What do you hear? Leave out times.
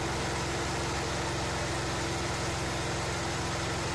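Small gasoline/LPG combo engine running steadily while driving a mini paddy huller that is milling rice.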